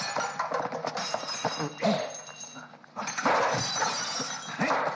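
Crockery and metal kitchenware crashing and clattering in a fight, with ringing clinks of steel bowls and pans. The clatter dips briefly and starts again loudly about three seconds in, with a few short shouts between the crashes.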